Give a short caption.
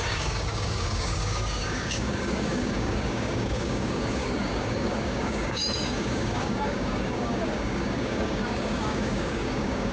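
Steady rumbling air rush of a forge blower feeding a bed of glowing coal while a carbon-steel knife heats in it. A couple of brief sharp clicks stand out.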